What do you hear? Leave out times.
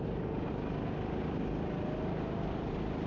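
Go-kart running flat out on a track, heard from on board, its engine note rising and falling as it goes through the corners.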